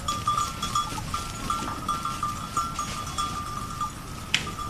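Sheep bells clinking irregularly at one pitch as the flock grazes and moves. A single sharp click sounds about four and a half seconds in.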